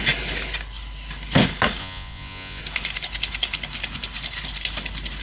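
Nuvo glitter marker being primed for first use: a run of rapid small clicks in the second half, after two sharp knocks about one and a half seconds in.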